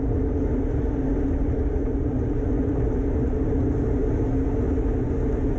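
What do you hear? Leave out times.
Steady rush of wind and road noise on a racing cyclist's camera microphone at race speed, with a low steady hum from the tyres on the road.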